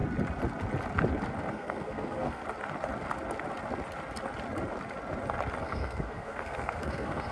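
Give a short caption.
Wide fat-bike tyres of a GZR Pedelec Fat-E electric bike rolling over a gravel road, a steady rumble scattered with small clicks of grit, with wind buffeting the handlebar-mounted microphone.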